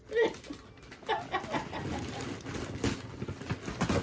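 Wrapping paper on a gift box crinkling and rustling as the present is handled, with a few short laughs early on.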